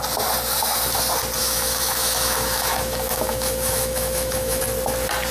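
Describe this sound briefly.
Pencil scratching and rubbing along paper as the outline of a metal seat frame is traced onto a template, with a few sharp light knocks in between.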